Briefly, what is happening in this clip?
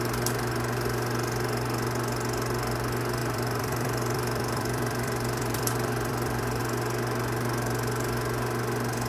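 Steady mechanical hum and whir of a film projector running.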